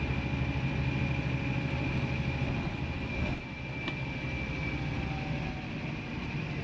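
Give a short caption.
Scania N230UD Omnidekka double-decker bus heard from inside while driving: its five-cylinder diesel engine running under way.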